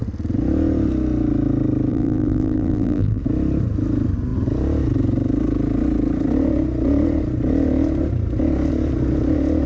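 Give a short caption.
Dirt bike engine running at a fairly steady pace along a rough trail.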